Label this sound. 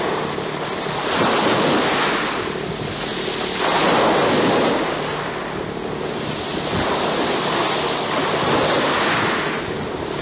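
sea waves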